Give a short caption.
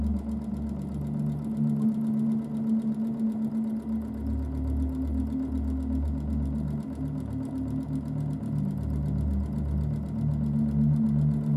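Domestic sewing machine running during free-motion quilting, the needle stitching continuously through the quilt. Its hum rises and falls in speed, easing off briefly a few times.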